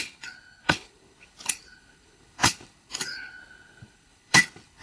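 Meat cleaver chopping at the tip of a wooden stick to sharpen it into a spear point: about nine sharp blows at an uneven pace, some leaving a short metallic ring from the blade.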